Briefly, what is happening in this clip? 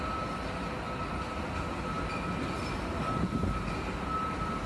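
Storm wind gusting hard against the microphone. After a short break, steady wind and rain noise with a single steady high tone running through it that swells and fades a little.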